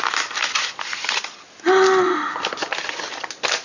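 Brown paper envelope being torn open by hand, the paper crinkling and tearing in short irregular rustles, with a brief hum from a voice about two seconds in.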